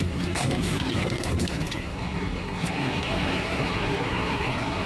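A few clicks and knocks as the truck's door is opened and someone climbs out during the first two seconds, then the GMC Topkick's Duramax diesel idling steadily.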